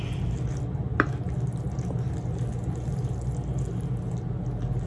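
Wet, sticky squelching of sauce-coated noodles being stirred and lifted with a wooden fork, with one sharp click about a second in. A steady low hum runs underneath.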